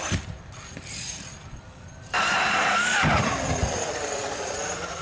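Electric RC monster truck's motor whining as the throttle is worked during a ramp jump, its pitch sweeping up and down. It drops away about half a second in and comes back loud near the middle, with a few short thuds.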